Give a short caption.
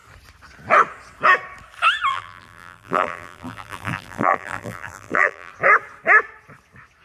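Dogs barking in play.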